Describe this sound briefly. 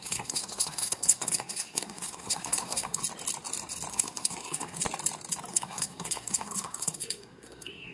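Metal wire whisk beating runny mango cake batter in a bowl, its wires clicking quickly and evenly against the bowl's sides.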